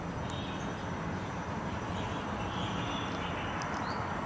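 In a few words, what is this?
ambient noise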